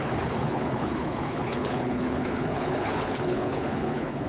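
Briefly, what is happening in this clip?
Vintage tram running on street track, heard from its cab: the traction motors and gears hum and whine, their pitch wandering up and down with speed, over steady running noise. Irregular sharp clicks and knocks come from the wheels crossing rail joints and points.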